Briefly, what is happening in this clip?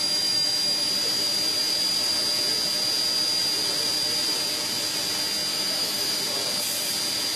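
Steady noise of running factory machinery, with a constant high-pitched whine over a low hum and no pauses.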